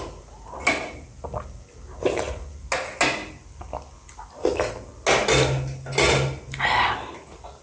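Close-up eating sounds: a spoonful of soup sipped, then noodles being chewed, with a run of short wet mouth clicks and smacks, busier in the second half.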